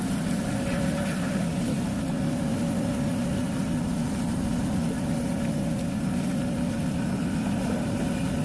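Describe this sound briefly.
Steady, unchanging engine drone of a moving vehicle heard from aboard, low and constant with a faint higher hum over it.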